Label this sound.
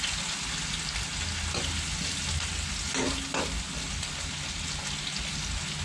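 frying onion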